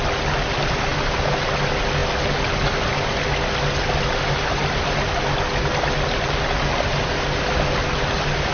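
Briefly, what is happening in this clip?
Recorded rain falling steadily, an even rush of water with no pauses, with a few faint steady hum-like tones underneath, the highest one pulsing gently.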